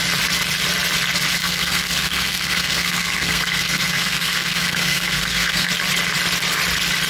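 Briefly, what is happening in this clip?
Chicken pieces lightly frying in hot oil in an aluminium wok, a steady sizzling hiss. Scattered sharp clicks and knocks come from a metal skimmer turning the pieces against the pan.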